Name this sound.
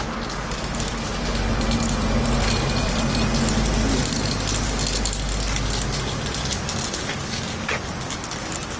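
vehicle engine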